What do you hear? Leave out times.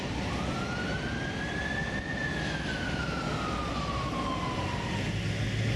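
Street traffic running steadily, with an emergency vehicle's siren sounding a slow wail.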